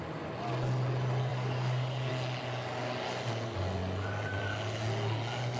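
John Deere farm tractor's diesel engine running hard under full load as it pulls a tractor-pull weight-transfer sled. It gets louder about a second in, and its pitch dips slightly around four seconds in.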